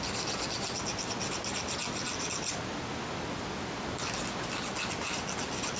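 Fingernails being filed: quick, faint, scratchy strokes, several a second, in a run of nearly three seconds, then a pause, then another run near the end.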